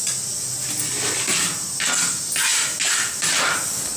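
About five short rustling clatters close together in the middle: a red plastic basket of raw mangoes being picked up and handled on a cutting board.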